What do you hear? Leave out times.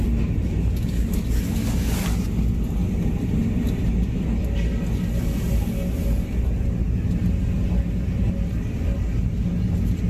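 Tropical-storm wind blowing hard over the microphone: a loud, steady, deep rumble that never lets up.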